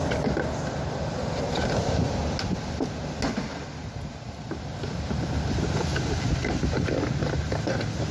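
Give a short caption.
Scattered clicks and knocks of a plastic wheel-arch liner being worked loose by hand, over a steady low mechanical hum.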